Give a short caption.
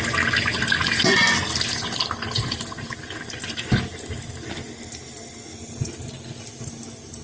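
Kitchen tap running onto potatoes being washed by hand in a stainless steel bowl and sink.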